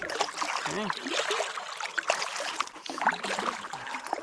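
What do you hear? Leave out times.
Double-bladed kayak paddle dipping into calm river water stroke after stroke, with splashing and water trickling off the blades.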